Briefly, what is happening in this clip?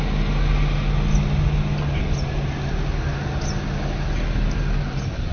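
Outdoor ambience.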